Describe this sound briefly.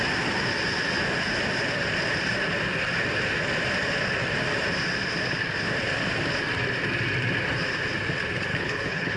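Husaberg dirt bike's engine running steadily under way, heard from a camera mounted on the bike.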